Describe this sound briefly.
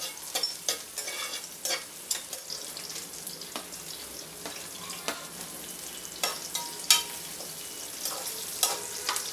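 Whole spices and sliced onion frying in oil in an aluminium pressure cooker, with scattered sharp crackles and taps of a metal spoon stirring against the pot.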